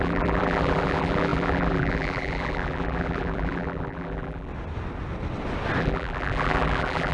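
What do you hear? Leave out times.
Wind rushing over the microphone of a camera mounted on a hang glider in flight.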